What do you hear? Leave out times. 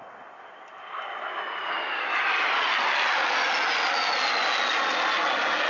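Formation of Northrop F-5E Tiger II jet fighters flying past, their J85 turbojets building to a loud roar with a high whine that falls in pitch as they pass.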